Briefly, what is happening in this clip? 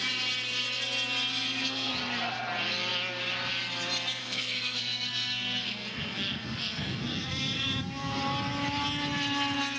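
Several air-cooled two-stroke racing kart engines running on the track, their pitch rising and falling as they accelerate and lift off through the corners, with more than one engine heard at a time.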